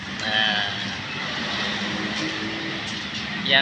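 Steady engine rumble and street noise with a low hum, under faint voices. A man starts to speak near the end.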